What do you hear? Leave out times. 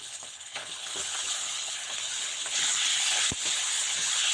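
Pork pieces sizzling in hot oil in an aluminium kadai, stirred with a steel ladle that knocks and scrapes against the pan.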